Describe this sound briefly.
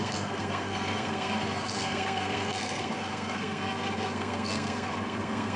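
Marvel Series 8 Mark II vertical band saw cutting through metal angle stock held in a vise. The blade makes a steady sawing noise over the hum of the running machine, with a few brief high-pitched ticks.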